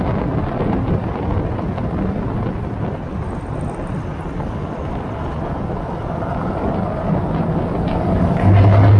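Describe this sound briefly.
Corvette V8 engines accelerating in convoy. The pitch climbs and drops back again and again as the cars run up through the gears.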